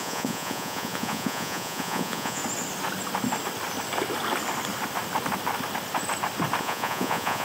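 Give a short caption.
Water splashing and lapping around a moving kayak.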